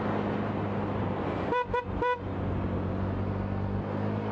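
A horn beeps three times in quick succession about two seconds in, over the steady drone of a motorcycle engine at a constant speed.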